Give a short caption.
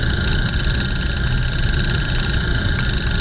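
Small DC motor, powered by two batteries in series at 3 volts, running steadily at about 2,000 rpm: an even, unchanging whir and hum.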